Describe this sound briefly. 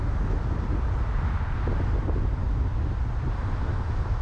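Steady road and wind noise of a car driving at speed: a constant low rumble with tyre and wind hiss that swells and fades several times as traffic passes.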